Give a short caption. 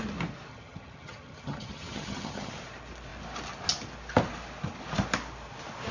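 Cardboard box being opened by hand: flaps pulled, bent and torn, with a scatter of short knocks and scrapes against the cardboard.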